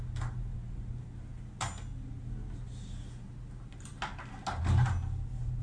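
Knocks and clatters as climbing skins and the halves of a splitboard are handled and laid out on a work bench: a handful of sharp knocks, the loudest cluster about four and a half seconds in, over a steady low hum.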